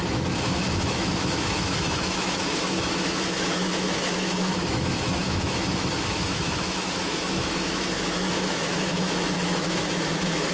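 Steam locomotive running, a steady hiss and rumble of steam and machinery, with a steady high tone coming in abruptly near the end.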